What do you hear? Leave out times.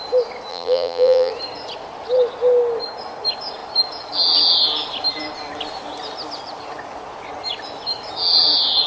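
Forest birds calling.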